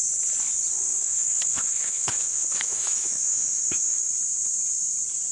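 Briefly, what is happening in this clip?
Steady high-pitched insect chorus.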